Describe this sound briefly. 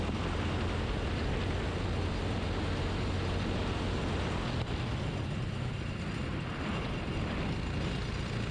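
Rental go-kart engine running at racing speed, its note shifting a few times, under a steady rushing noise.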